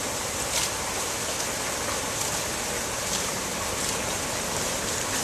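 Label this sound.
rushing water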